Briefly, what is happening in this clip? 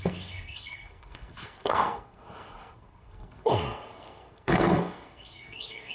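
Hand ratcheting crimper closing a ring terminal onto a bundle of twisted wires: a few light clicks.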